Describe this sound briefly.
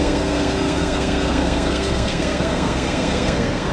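Caterpillar 289D compact track loader's diesel engine and high-flow hydraulics running steadily under load, a constant drone, while the hydraulic Power Box Rake's rotor churns through the soil.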